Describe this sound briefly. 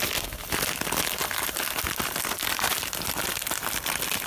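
Small plastic zip bag of frankincense and myrrh resin crinkling and rustling as it is handled and opened, with scattered clicks.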